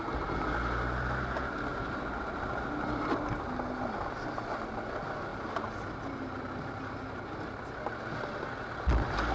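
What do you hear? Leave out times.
4x4's engine running steadily at low speed over a rough track, heard from inside the cabin, with a few clicks and rattles.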